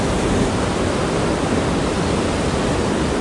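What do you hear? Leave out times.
Waterfall running with a decent flow, its water crashing steadily into a rock pool.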